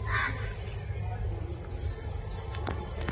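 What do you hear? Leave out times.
Rural outdoor ambience: a steady high-pitched insect drone, with a few short bird calls and two sharp clicks.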